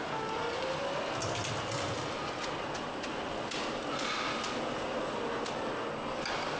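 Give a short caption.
Ramen-kitchen work sounds: a steady background hum with a handful of sharp metal and crockery clinks and knocks.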